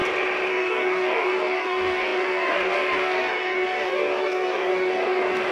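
O scale model train running on three-rail track: a steady whir of the MTH U30C locomotive's motors and the freight cars' wheels rolling, with a constant hum underneath.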